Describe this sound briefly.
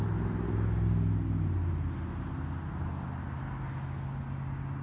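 Qantas Airbus A380's four Rolls-Royce Trent 900 turbofans on landing approach, passing low overhead.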